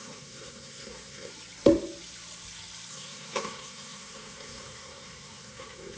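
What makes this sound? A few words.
water tap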